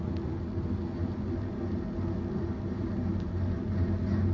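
BNSF intermodal freight train passing: a steady low rumble with a deep hum, and a faint click now and then.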